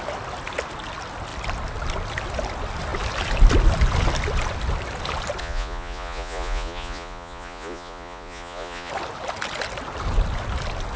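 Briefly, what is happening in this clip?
Ultrasonic dental scaler running against thick tartar on lower front teeth, its tip cooled by a water spray, in a steady watery hiss.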